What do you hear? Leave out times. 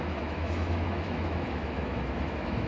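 A plastic squeeze bottle of hair-dye cream is pressed and squeezed to empty it into a plastic mixing tub.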